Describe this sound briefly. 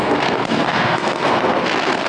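Fireworks bursting: a dense, continuous stream of sharp cracks and bangs.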